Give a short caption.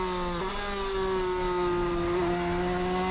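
Honda RS125 two-stroke single-cylinder race engine at high revs, its pitch repeatedly climbing and dropping as the bike accelerates, shifts and slows.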